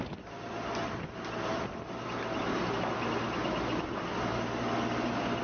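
Shuttle bus on the move, heard from inside: steady engine hum and road noise.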